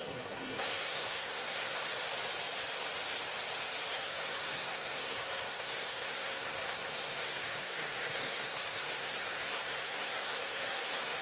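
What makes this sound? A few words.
steam locomotive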